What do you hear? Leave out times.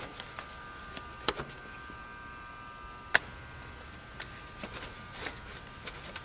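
Quarter-inch spade connectors on wire ends being pushed onto the terminals of an HVAC run capacitor: a few scattered small clicks and handling rustles.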